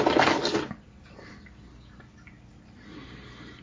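Rustling, scraping handling noise on a workbench for about the first second, then near silence.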